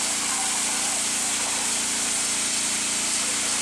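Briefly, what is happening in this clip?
Small gasoline engine of a pressure washer running steadily at constant speed while its wand jets water into the dirt of a trench.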